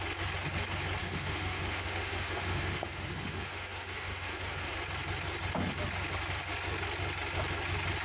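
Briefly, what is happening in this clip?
Truck engine idling steadily.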